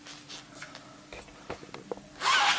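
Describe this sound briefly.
Handling noise: scattered small clicks and rustles.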